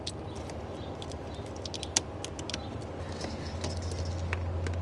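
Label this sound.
fuel lines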